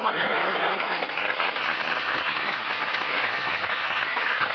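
Studio audience applauding, starting sharply and holding at a steady level.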